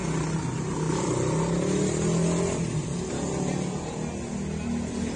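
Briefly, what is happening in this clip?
Motor vehicle engine running, its pitch rising a couple of times as the vehicle is driven and manoeuvred.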